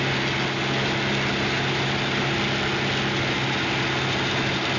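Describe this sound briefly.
Piper Cherokee's piston engine and propeller running steadily, heard inside the cockpit through a microphone in the pilot's headset ear cup.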